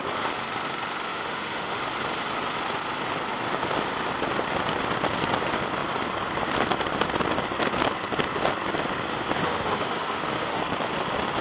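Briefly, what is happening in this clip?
Go-kart engine running on track, heard from the driver's seat with wind rushing over the microphone.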